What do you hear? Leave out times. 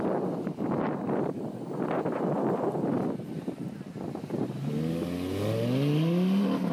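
Audi R8 Spyder's V10 accelerating hard.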